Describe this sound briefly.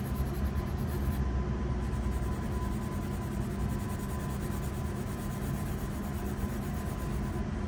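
Graphite pencil scratching across paper while shading a sketch, over a steady hum.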